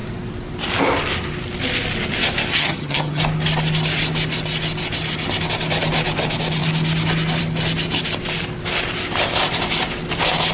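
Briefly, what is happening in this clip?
Paper towel rubbing and wiping over the painted plastic of a 3D-printed helmet piece in a run of irregular scuffing strokes, wiping back a heavy dark weathering wash.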